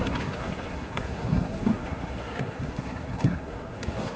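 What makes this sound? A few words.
wind and water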